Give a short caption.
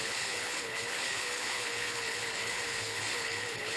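Dirt late model race car's V8 engine at racing speed, heard from inside the cockpit, its pitch rising and falling again and again with the throttle. A steady high whine runs over it.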